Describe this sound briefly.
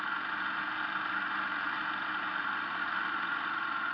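Motorcycle engine running at a steady pace while riding, with road and wind noise, heard through the bike's onboard camera.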